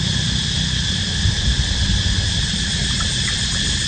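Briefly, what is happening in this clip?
Steady high-pitched insect chorus.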